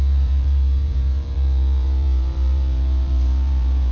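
Kicker CVR 12-inch car subwoofer playing a loud, steady low bass tone with a stack of overtones above it, part of an 80-to-1 Hz test sweep run to measure its peak sound pressure level.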